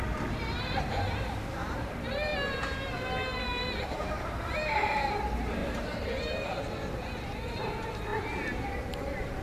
Carrera, Bogotá, Colombia - Parque La Araña, Venecia
It is a park in the Venecia neighborhood in the south of the city. A constant wind is evident. Car and motorcycle engines passing from time to time through the quietest part of the neighborhood. Constant dog barking. People running and whistles and shouts of young people who inhabit the neighborhood, maintaining a common slang within the area.